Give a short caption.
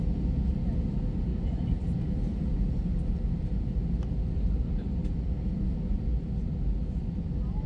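Steady low rumble of an Airbus A320neo heard from inside the passenger cabin, with a faint steady hum over it.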